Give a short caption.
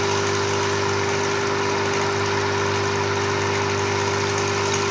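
A steady machine hum: a low drone with a steady higher tone above it and a hiss over the top, unchanging.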